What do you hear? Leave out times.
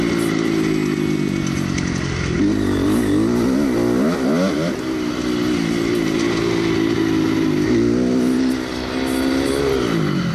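Motocross bike engine heard close from on board, its note rising and falling over and over as the rider accelerates and shifts through the gears.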